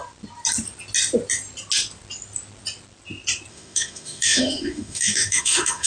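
Metal forks clicking and scraping on plates as two people wind and shovel up egg chow mein, in quick irregular clusters with eating noises between them.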